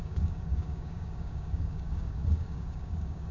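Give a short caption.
Cummins ISX12 diesel engine of a 2017 MCI D4500CT coach running at a steady speed: a low, even rumble with no change in pitch.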